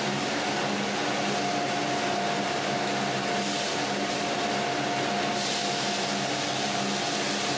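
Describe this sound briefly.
Steady mechanical hum over a constant hiss, with a few faint clicks.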